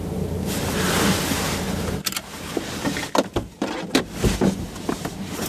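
Inside a car cabin, a steady low hum of the car with road noise swelling, cutting off sharply about two seconds in. Then a run of sharp clicks and knocks, the loudest near the end, from the car door being opened as the passenger gets out.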